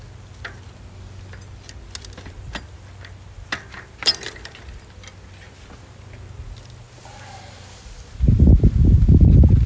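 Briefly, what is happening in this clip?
Scattered small clicks and rattles of a bicycle being handled and loaded onto a packraft.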